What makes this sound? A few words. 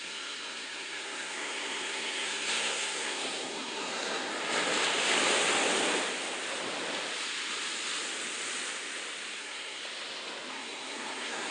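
sea waves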